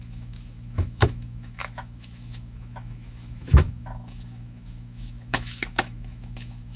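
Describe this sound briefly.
Tarot and oracle cards being handled and laid down on a cloth-covered table: scattered light taps and slides.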